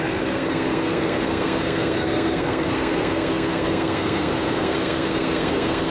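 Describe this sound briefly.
Narrow-gauge diesel locomotive running as it pulls slowly toward the listener.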